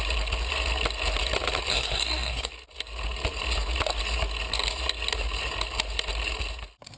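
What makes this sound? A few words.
wind noise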